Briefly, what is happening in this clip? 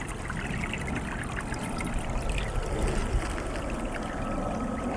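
Snowmelt water running and trickling along a street gutter as a steady rushing.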